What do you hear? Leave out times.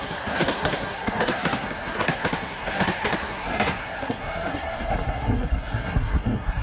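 An EP1M electric locomotive hauling a passenger train passes at speed.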